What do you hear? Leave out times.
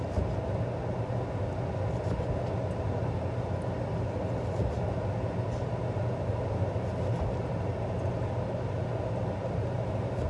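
Steady mechanical hum.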